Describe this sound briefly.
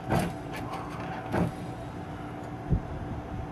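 Hands working at an old tube radio's chassis while a chassis bracket is bent out to reach its worn rubber mounting washers. There are scattered light clicks.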